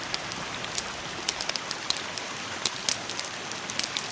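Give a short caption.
Steady rain: an even hiss dotted with many small, sharp drop clicks.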